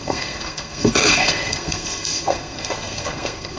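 Eating utensil knocking against a food container: one sharp, loud double clink about half a second in, with a few fainter clicks around it, as someone eats from the container.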